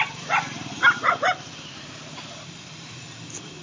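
A dog barking, five short sharp barks in quick succession in the first second and a half, then it stops.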